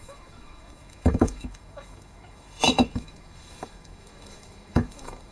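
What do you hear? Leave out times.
Chickens clucking.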